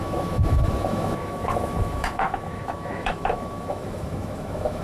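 A few sharp clicks and knocks of a small kitchen knife on a wooden chopping board while vegetables are cut, over a faint steady hum.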